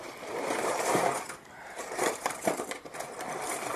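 A tangled mass of metal fishing tackle (hooks, snap clips and lures) jingling and rattling as it is handled and pulled up out of a cardboard shipping box, scraping against the cardboard. It comes in two spells with a short lull a little under two seconds in.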